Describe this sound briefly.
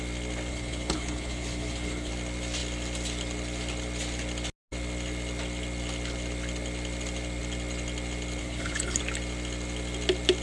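Liquid poured from a plastic measuring jug into a plastic bottle.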